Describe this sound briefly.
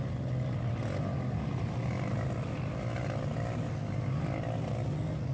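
Several dirt bike engines running and revving, their revs rising and falling, as the bikes are ridden and pushed through deep mud with the rear wheels spinning for grip.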